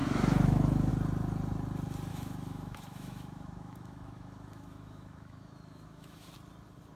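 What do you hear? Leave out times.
A motor vehicle's engine passing by.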